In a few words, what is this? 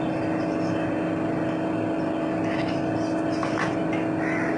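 machine hum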